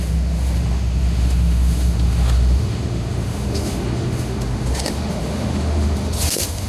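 Steady low rumble of road traffic from the nearby highway. A few sharp snaps or clicks come through it, the loudest about six and a half seconds in.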